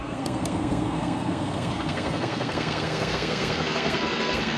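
Rescue helicopter starting up: a rising whine at the start, then steady engine and rotor noise that builds slightly as it spools up.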